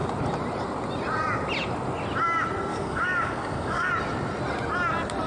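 A bird calling repeatedly from the trees: about five short, harsh calls, roughly one every second, over steady outdoor background noise. A single sharp click comes near the end.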